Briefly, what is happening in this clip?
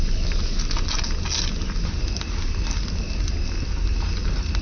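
Spices and chillies frying in hot oil in a black pot, sizzling with scattered crackles as a spoon stirs them.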